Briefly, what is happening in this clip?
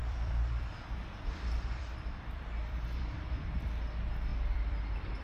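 Outdoor background noise dominated by a heavy, fluttering low rumble, with an even hiss above it.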